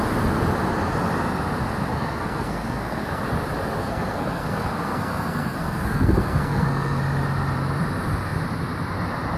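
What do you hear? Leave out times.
Road traffic: cars passing in slow swells over the low hum of engines.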